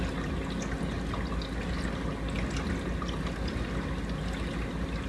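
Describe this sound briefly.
Steady trickle and splash of water circulating through a 90-gallon reef aquarium and its sump, with a steady low hum underneath.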